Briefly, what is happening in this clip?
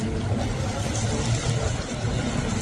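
Boat engine droning steadily.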